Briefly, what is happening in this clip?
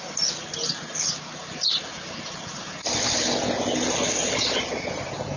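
Street ambience.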